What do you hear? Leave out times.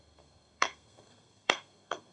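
A wooden stick knocking a home-made underwater-hockey puck, a round ashtray wrapped in rubber and foam tape, across a hard floor.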